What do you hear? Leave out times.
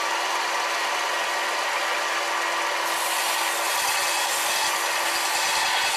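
Power grinding of saw-blade steel: a bench belt grinder running with the ulu blank pressed against the belt. The sound changes several times.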